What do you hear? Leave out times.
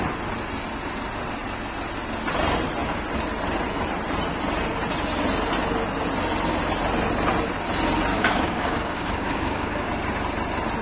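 DT-75 crawler tractor's diesel engine running while the tractor drives off on its tracks, freshly repaired and not yet fitted with its guards and side panels.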